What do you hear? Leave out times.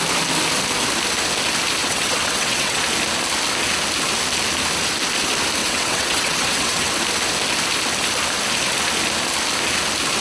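Fountain water splashing and spattering steadily into its basin from bottle-shaped spouts.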